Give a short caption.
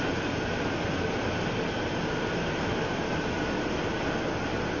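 Steady drone of diesel engines running in a ship's engine room.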